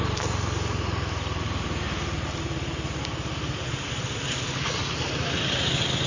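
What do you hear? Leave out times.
Motorcycle engine running as it rides along a road.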